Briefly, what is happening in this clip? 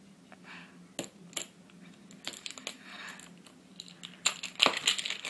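A Hello Kitty Super Surprise plastic egg being handled and opened by hand: a few scattered sharp clicks of hard plastic.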